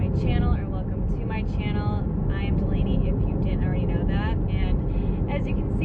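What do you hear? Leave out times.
Steady road and engine noise inside a moving car's cabin, a loud low rumble, with a woman talking over it.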